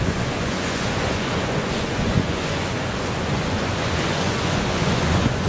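Ocean surf breaking and surging over a rocky shore: a steady rush of churning white water, with wind buffeting the microphone.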